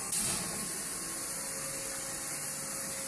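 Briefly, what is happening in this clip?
Serdi valve-seat cutting machine.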